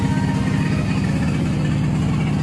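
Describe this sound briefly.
Fishing boat's engine running steadily with a fast, even low throb.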